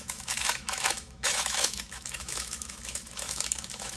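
Plastic wrapping crinkling and rustling in irregular bursts as a box of baseball cards is ripped open.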